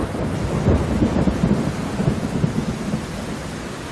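Heavy rain falling steadily, with a low rumble of thunder that swells about a second in and dies away toward the end.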